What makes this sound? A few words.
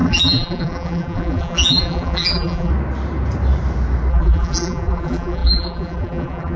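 songbird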